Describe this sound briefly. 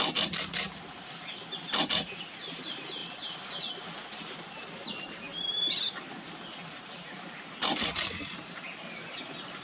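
Small birds chirping, with many short high-pitched calls.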